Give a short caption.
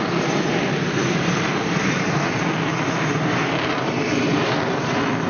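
A MiG-29's twin Klimov RD-33 turbofan jet engines at takeoff power as the fighter rolls down the runway and climbs away.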